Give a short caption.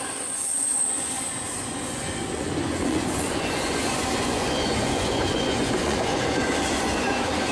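Double-stack intermodal freight cars rolling past at about 50 mph: a steady loud rumble and rattle of wheels on rail.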